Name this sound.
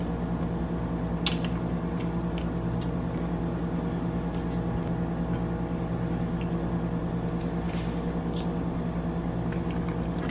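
hum, envelope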